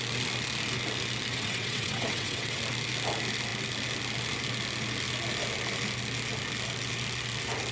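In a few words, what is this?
hum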